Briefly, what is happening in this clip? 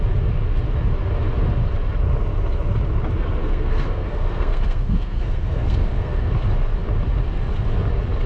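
Wind buffeting the microphone of a moving bicycle's camera, a loud, steady low rumble with no let-up, mixed with the hiss of the tyres on the path.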